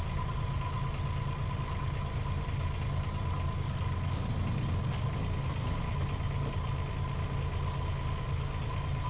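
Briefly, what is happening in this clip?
Kubota U10 mini excavator's diesel engine idling steadily, with a constant high whine over the low rumble.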